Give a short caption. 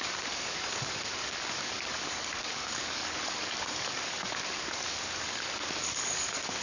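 Rain in a forest: a steady hiss with many scattered drop ticks.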